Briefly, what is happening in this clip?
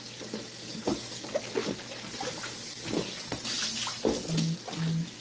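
Kitchen faucet running into a large plastic basin that is being rinsed out by hand, water splashing inside it, with occasional knocks as the basin is handled.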